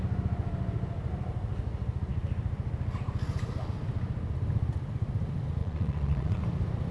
Birds singing, Chicken sounds, Small fishing port
Zoom H2n MS+XY
Liuqiu Township, Pingtung County, Taiwan, 2 November, 08:43